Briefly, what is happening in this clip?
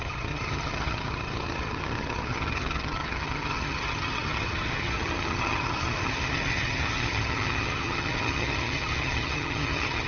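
Racing ride-on lawn mower's engine running hard, heard from on board the mower with a heavy rumble, the engine note rising and falling with the throttle.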